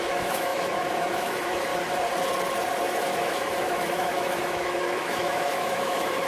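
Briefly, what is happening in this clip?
Variable-speed wood lathe running, its motor and spindle giving a steady mechanical whine with a few held tones as it spins a large wooden turning.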